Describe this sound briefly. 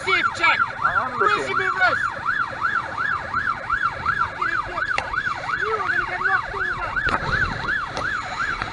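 Police car siren sounding in a fast up-and-down warble, heard over a heavy low rumble of engine and wind.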